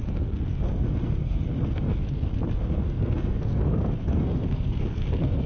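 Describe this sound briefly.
Mountain bike running fast downhill on a rough gravel road.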